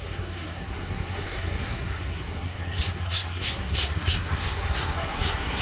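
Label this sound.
fish scraping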